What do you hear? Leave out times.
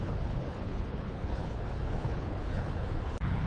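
Steady rumble of wind over the microphone of a camera on a moving bicycle, mixed with city street traffic.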